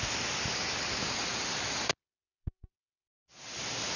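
Heavy rain pouring down as a steady hiss, which cuts out abruptly about two seconds in to dead silence with two brief clicks, then fades back in about a second later.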